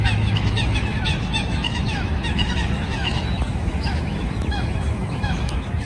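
A flock of birds calling over and over, several short calls a second, over a steady low rumble.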